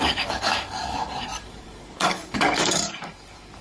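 A knife sawing through a grilled ciabatta sandwich, the crusty bread crackling and rasping under the blade, followed by a few sharp knocks a little over two seconds in as the cut finishes and the halves are handled on the plate.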